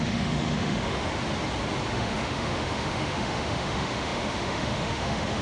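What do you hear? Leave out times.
A large, many-tiered waterfall rushing, heard as a steady, even roar of falling water.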